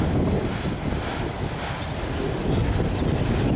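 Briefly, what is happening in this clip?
A Norfolk Southern autorack freight train's cars rolling slowly past on steel wheels, with a steady rumble of wheels on rail.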